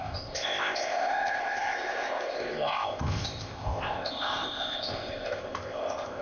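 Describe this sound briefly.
Volleyball being struck during a rally: several sharp hits of the ball echo in a large gym. Players' voices and high squeaks, typical of shoes on the hardwood floor, run between the hits.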